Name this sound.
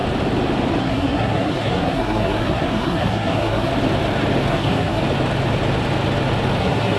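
diesel engine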